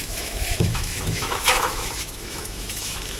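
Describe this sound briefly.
A face brick buttered with wet mortar being pushed and worked into a gap in a brick wall: irregular soft scrapes, squelches and knocks of brick against brick and mortar under gloved hands.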